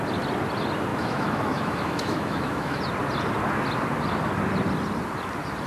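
Steady open-air city ambience: a constant hum of distant traffic with small birds chirping faintly, and a single sharp click about one and a half seconds in.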